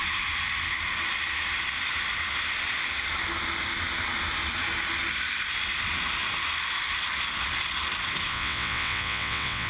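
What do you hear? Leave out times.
Loud, steady wind rush on a helmet-mounted camera's microphone, with the jump plane's engine, from the open aircraft door.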